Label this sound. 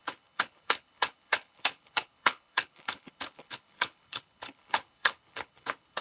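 playing cards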